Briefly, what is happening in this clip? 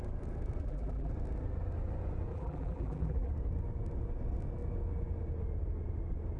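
Motorcycle riding at road speed, heavy wind buffeting on the microphone over the engine, whose pitch rises and falls slowly as the bike takes the bends.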